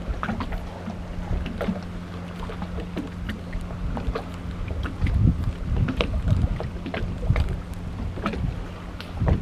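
A small boat sitting on the water: scattered knocks and light slaps against the hull, with a steady low hum that cuts off about nine seconds in.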